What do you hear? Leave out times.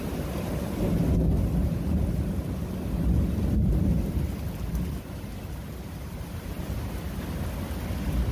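Steady rain falling.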